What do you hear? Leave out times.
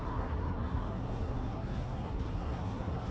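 Steady road noise of a car driving at a constant pace: tyre rumble and engine hum, heaviest in the low end, with a faint steady high whine over it.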